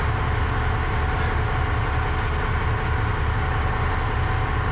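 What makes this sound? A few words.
diesel railcar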